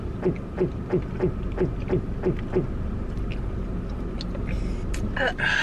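Quick, regular gulping as sparkling water is chugged from a can: about eight swallows, roughly three a second, each a short falling glug. A strained voice sound follows near the end.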